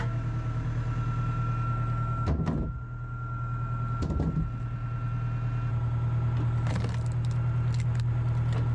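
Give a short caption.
Tractor engine running steadily at low revs to power a tractor-mounted Carroll Engineering hydraulic log splitter.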